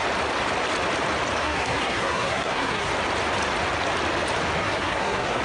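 Shallow river water running over stones, a steady rushing.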